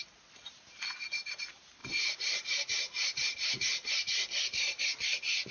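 A hand rubbing fast back and forth over a paper serviette on a bottle, a rasping swish of about five strokes a second, smoothing the napkin flat onto the glued bottle. The rubbing stops for about a second and a half near the start, then picks up again.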